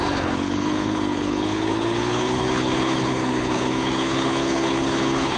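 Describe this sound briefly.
Honda XLR 250 enduro motorcycle's single-cylinder four-stroke engine running under way.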